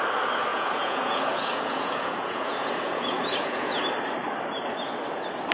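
Steady, slowly fading rumble of a Boeing KC-767 tanker's twin jet engines as it flies away on approach with gear down. Small birds chirp quick rising-and-falling calls over it from about a second in, and a single sharp click comes near the end.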